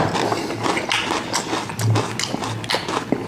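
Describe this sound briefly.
Close-miked eating of a sauced sheep's head: wet slurping and sucking of meat and sauce off bones and fingers, with chewing and lip-smacking clicks.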